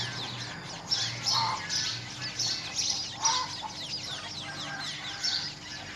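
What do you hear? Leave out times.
Birds chirping outdoors: a steady stream of short, high, falling chirps.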